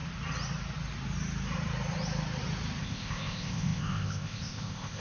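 Outdoor ambience: a steady low hum with short, faint, high rising chirps about every second.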